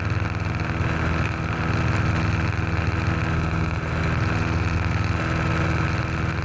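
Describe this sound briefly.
Light aircraft's piston engine and propeller running steadily in flight, heard from inside the cockpit.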